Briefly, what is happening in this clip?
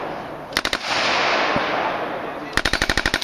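Submachine gun fired full auto in short bursts of two to four shots.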